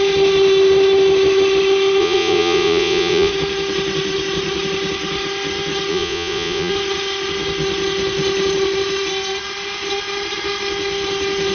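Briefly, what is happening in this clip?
Dremel rotary tool running at high speed with a steady whine while its engraving bit cuts into dry, weathered wood.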